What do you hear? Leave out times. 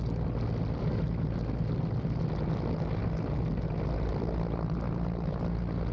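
Helicopter in low flight: loud, steady rotor and engine noise with a deep, even hum.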